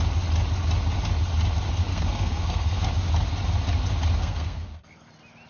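The 1968 Chevrolet C20 pickup's V8 engine idling steadily with a deep rumble. It cuts off abruptly about four and a half seconds in, leaving faint birdsong.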